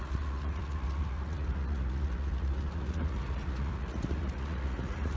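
Inside the cab of an Opel Vivaro van driving in fourth gear: a steady low engine drone with road noise.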